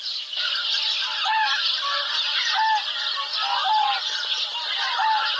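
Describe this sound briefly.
A flock of greater white-fronted geese calling, with many short honking calls overlapping.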